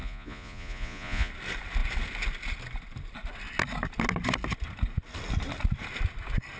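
Crew handling lines on a small sailboat's deck: irregular knocks and rattles of rope, cleats and deck fittings, with a quick burst of sharp clicks about three and a half seconds in, over a low rumble.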